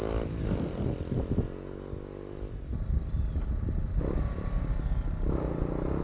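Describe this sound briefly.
1982 Yamaha XT250's four-stroke single-cylinder engine revving hard on takeoff, its pitch climbing in repeated rising sweeps as it pulls through the gears.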